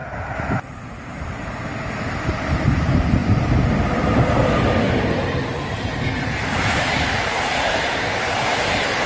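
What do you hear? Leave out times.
PKP Intercity passenger coaches passing close by on the track: a steady rush and rumble of wheels and bodywork.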